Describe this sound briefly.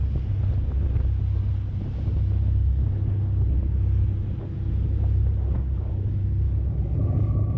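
Wind buffeting the microphone over the low rumble of a sportfishing boat at sea.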